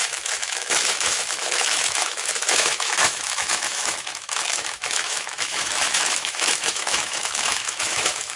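Clear plastic packaging crinkling and crackling as it is opened by hand and a strip of sealed bags of diamond-painting drills is pulled out of it: a dense run of small, sharp crackles.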